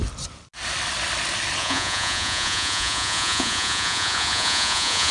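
Meat searing in a hot cast iron Dutch oven, a steady sizzle that starts abruptly about half a second in.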